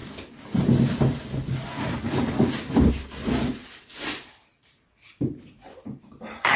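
Unpacking noise: plastic-wrapped pressure-washer parts being pulled out of a cardboard box and handled, rubbing and rustling against the cardboard, with a single knock about three seconds in and a short crinkle of a plastic bag near the end.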